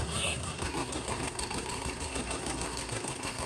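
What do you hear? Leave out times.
Engine-driven sugarcane juice crusher running steadily, with a fast, even knocking beat.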